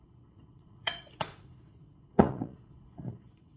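Glass bottles handled on a kitchen worktop: two light ringing clinks about half a second in, then a louder knock as a bottle is set down, and a faint tap near the end.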